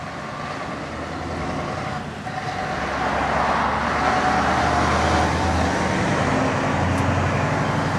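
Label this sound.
truck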